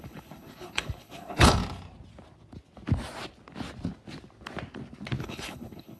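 A car's trunk lid shut with one thump about a second in, followed by scattered smaller knocks and rustles.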